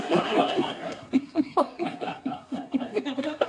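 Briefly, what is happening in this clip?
Laughter.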